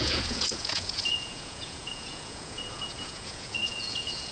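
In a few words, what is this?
rifle shot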